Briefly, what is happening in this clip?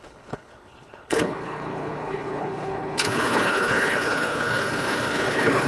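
Scotsman ice machine starting up.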